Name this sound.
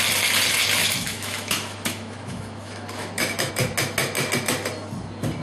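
cocktail shaker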